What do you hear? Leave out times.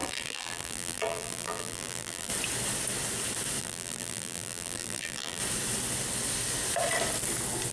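Gram-flour-battered bread pakoda shallow-frying in a little oil in a non-stick pan, a steady sizzle. A steel spatula knocks and scrapes against the pan as the piece is turned onto its edges.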